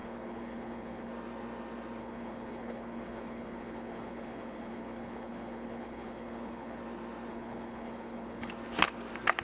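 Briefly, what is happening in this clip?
Steady electrical hum with a few held tones, as from a fan or appliance running in the room.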